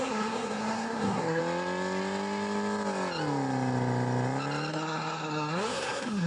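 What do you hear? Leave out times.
Suzuki Hayabusa's inline-four engine held at high revs during a burnout, with the rear tyre spinning against the road. The revs sag and recover a couple of times.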